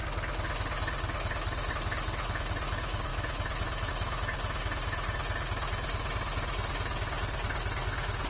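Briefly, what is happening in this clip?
Isuzu 4BA1 four-cylinder diesel engine starting.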